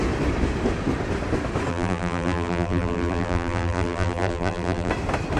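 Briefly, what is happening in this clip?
Freight train of boxcars and tank cars rolling past close by: a steady rumble of steel wheels on rail, with repeated clicks as the wheels cross rail joints.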